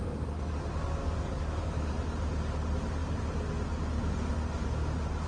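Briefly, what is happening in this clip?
A small Rhine passenger ferry's engine runs steadily under way with a deep, even hum.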